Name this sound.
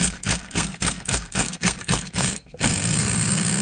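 nitro engine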